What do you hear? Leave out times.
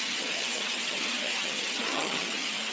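Steady hissing noise at an even level throughout.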